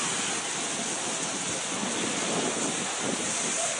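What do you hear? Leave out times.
Steady rushing noise of sea surf washing on the shore.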